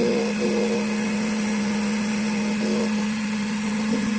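Computerised key-cutting machine's milling cutter running steadily, cutting the bitting into a brass car key blank clamped in its jaws. Over a constant motor hum, the cutting tone swells briefly near the start and again about three seconds in.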